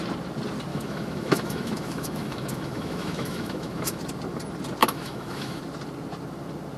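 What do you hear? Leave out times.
Off-road vehicle's engine running steadily at low trail speed, heard from inside the cab.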